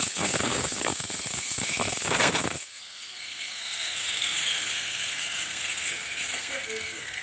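Electric angle grinder grinding the steel body panel of a bus: a loud, high grinding with rough, uneven scraping that cuts off suddenly about two and a half seconds in. Its whine then falls steadily in pitch over the following seconds as the disc spins down.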